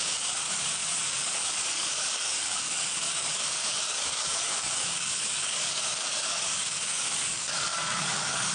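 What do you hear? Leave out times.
Angle grinder with a sanding disc sanding the edge of a plywood board.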